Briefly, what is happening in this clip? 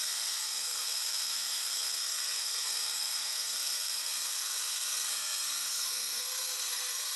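Power drill running steadily as a twist bit drills into a broken steel bolt in a tractor axle hub flange.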